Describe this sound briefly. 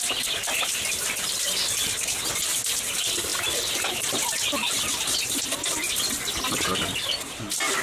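Hands peeling mandarin oranges: a steady run of small crackles and tearing clicks as peel and pith are pulled off the segments.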